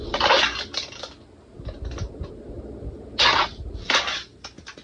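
Fingerboard being worked by hand on plastic ramps: short scratchy rushes from the wheels and deck sliding and rolling, with light clicks and clacks of the board on the ramp surfaces in between.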